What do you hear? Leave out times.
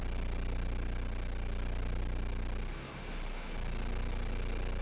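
Inside a Volvo B12BLEA bus: the rear-mounted Volvo DH12E turbocharged six-cylinder diesel runs with a steady low hum through the Voith automatic gearbox, while the Volgren body's panels and fittings rattle, described as horrendous.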